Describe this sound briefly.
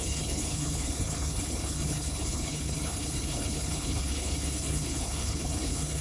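Samsung front-loading washing machine with its drum speeding up into a spin.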